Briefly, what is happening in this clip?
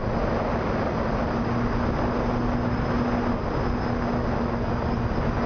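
TBS Discovery Pro quadcopter's electric motors and propellers running steadily in flight, heard from the onboard camera. It is a steady hum with a thin high whine over a broad rush of air.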